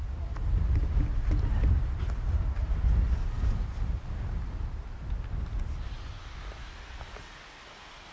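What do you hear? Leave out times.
Wind buffeting the camera microphone.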